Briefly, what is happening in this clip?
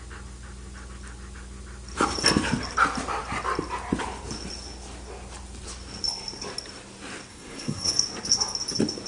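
Siberian husky panting quickly and steadily.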